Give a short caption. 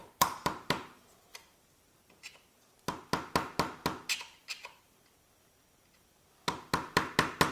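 Hammer tapping a screwdriver against the front sprocket nut's lock washer, bending its tab up against the nut.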